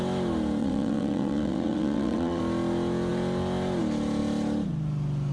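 1969 Chevrolet Camaro SS's 454 big-block V8 pulling hard under acceleration, heard from inside the cabin. The engine note climbs slowly, drops about three and a half seconds in, then falls again near the end and settles into a lower steady drone.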